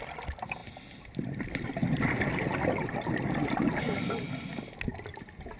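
Scuba diver's regulator heard underwater: an exhaled rush of bubbles lasting about three seconds, starting about a second in, over a quieter steady underwater background noise.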